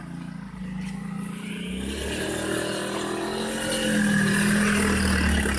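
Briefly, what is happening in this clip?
110cc quad (ATV) engine revving up and down as it is ridden around a lawn, its pitch rising and falling again and again with the throttle and growing louder as it passes close.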